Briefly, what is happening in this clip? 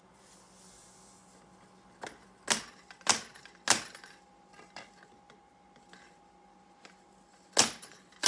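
Sharp knocks of a 1.5-inch ABS pipe, used as a seal driver, slammed down a motorcycle fork tube onto the new fork seal to drive it into the fork slider.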